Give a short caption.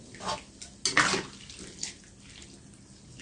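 Spatula stirring tofu and green beans in broth in a wok: faint, irregular sloshing and swishing of the liquid, about five strokes.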